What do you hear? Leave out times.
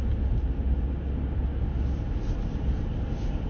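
Car driving on city streets, heard from inside the cabin: a steady low road and engine rumble with scattered faint clicks.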